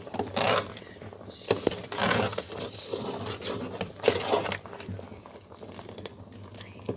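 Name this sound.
spoon stirring pot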